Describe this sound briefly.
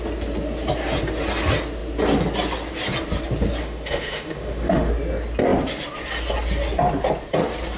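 Rummaging at an open refrigerator: scattered knocks, rubbing and light rattles as things are moved about.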